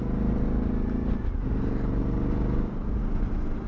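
Suzuki V-Strom V-twin motorcycle engine running steadily under way, its note breaking briefly about one and a half seconds in.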